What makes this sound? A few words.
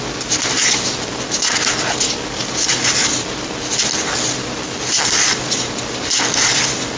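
trading cards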